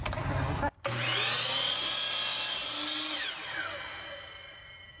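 Bosch sliding miter saw motor starting with a rising whine and cutting through a wood strip, then switched off, the blade winding down with a falling whine that fades out.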